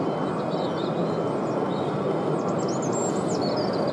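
Steady hubbub of a busy exhibition hall full of people, with a few high bird-like chirps about a second in and again past the middle.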